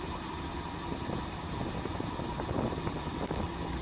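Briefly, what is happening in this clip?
Wind rushing over the microphone of a camera riding on a racing bicycle.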